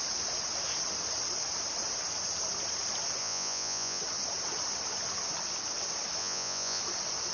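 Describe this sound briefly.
Shallow mountain stream babbling over rocks: a steady rushing of water with a strong high hiss.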